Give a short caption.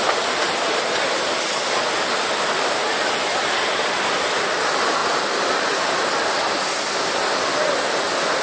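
Steady background noise of a busy exhibition hall, with indistinct voices mixed in.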